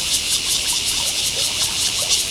里瓏里, Guanshan Township - Cicadas and streams
Cicadas sound, Traffic Sound, The sound of water, Streams waterway, Very hot weather
Zoom H2n MS+ XY
7 September 2014, ~12:00